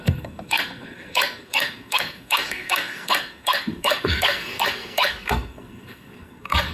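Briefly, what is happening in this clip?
Snap Circuits fire alarm horn strobe.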